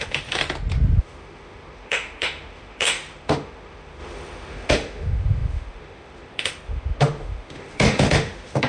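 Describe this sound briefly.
Plastic and silicone fidget toys handled and set down on a paper sheet over a wooden floor: an irregular string of sharp taps and clacks, some in quick clusters, with a couple of duller low thuds.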